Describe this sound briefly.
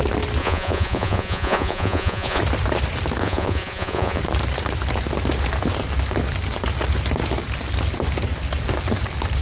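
Rain falling on a camp tarp: a dense, irregular spatter of drop hits over a steady hiss of rain.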